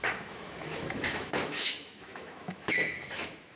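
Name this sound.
knocks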